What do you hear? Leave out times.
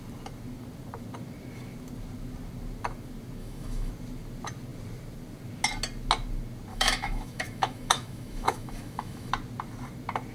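Long screwdriver clicking and clinking on metal while tightening a Noctua NH-U9S CPU cooler's mounting screws, a little on each side.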